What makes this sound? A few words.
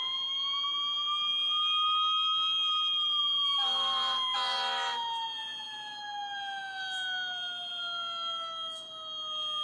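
fire engine siren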